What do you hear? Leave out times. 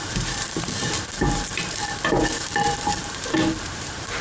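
Chopped shallots and onion with fennel seeds frying in hot oil in a stainless steel pan, with a spatula scraping and clicking against the metal as they are stirred.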